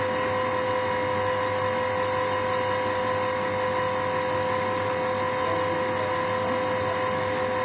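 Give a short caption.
A steady hum with two constant tones, one an octave above the other, over a faint even hiss, with a few faint ticks now and then.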